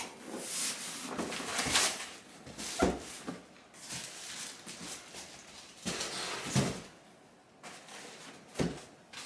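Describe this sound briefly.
Cardboard shipping boxes being handled and opened: cardboard scraping and rustling, flaps pulled back, and sharp knocks.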